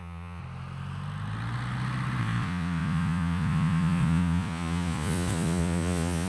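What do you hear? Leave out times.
Four-cylinder Continental Titan IO-370 engine and propeller of a STOL CH 750 Super Duty light aircraft on a low landing approach, its steady drone growing louder as it nears.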